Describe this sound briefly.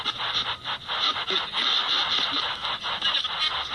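Cosmos CT spirit-box app playing through a phone speaker.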